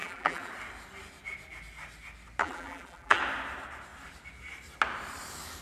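Chalk scratching on a blackboard as a word is written, in several separate scratchy strokes that each start sharply and then fade.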